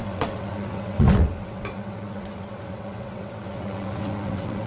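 Bowl and wooden spatula knocking against a stainless steel cooking pot as fish is tipped in and stirred: a few sharp clicks, one heavy thump about a second in, then lighter ticks. A steady electrical hum runs underneath.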